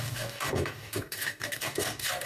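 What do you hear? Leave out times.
Wire whisk stirring ghee into a cocoa-and-milk mixture in a metal pot, its wires clicking and scraping against the pot in quick, irregular strokes with a liquid swish.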